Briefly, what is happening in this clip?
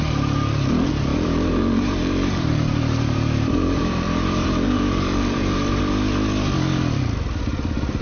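Race quad's engine being ridden hard, the revs climbing and falling with the throttle.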